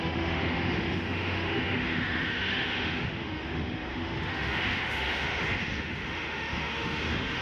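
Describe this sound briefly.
Twin Garrett TPE331 turboprop engines of a BAe Jetstream 32 running at taxi power: a steady high-pitched engine whine over the drone of the spinning propellers.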